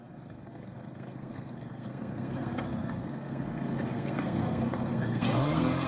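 1989 Jeep Cherokee's 4.0 L inline-six running under load through a mud rut in two-wheel drive, growing steadily louder. Near the end the revs rise sharply with a burst of hiss.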